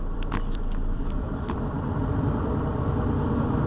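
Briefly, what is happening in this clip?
Mercedes-Benz Citaro city bus running, its engine humming steadily.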